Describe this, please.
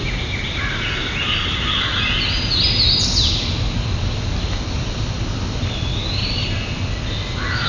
Soundscapes > Nature
AMBForst-Summer early morning woods, birds, crickets, snapping twigs, 630AM QCF Mammoth Cave KY Zoom H2n Surround Binaural Mixdown
Early Summer Morning in woods near cabins at Mammoth Cave National Park. Birds, insects.
morning, crickets, field-recording, woods, birds, summer